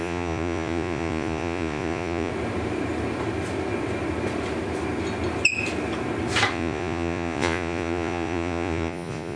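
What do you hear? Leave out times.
Gas forge burner running with a steady rushing noise, broken by a handful of sharp metal clanks and knocks as the red-hot blade is handled with tongs and clamped into a steel jig on a vise, the loudest with a short ring.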